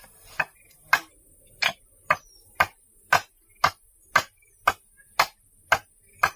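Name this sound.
wood chopping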